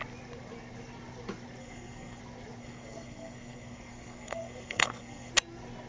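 Steady low hum and watery hiss of a store aquarium rack's filtration and water circulation, with a few sharp clicks, the loudest two near the end.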